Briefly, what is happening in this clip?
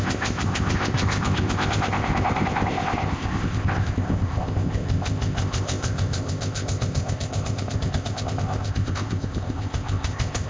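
Three-wheeled công nông dump truck's 33-horsepower diesel engine running as it drives loaded with stone, a fast, even chugging.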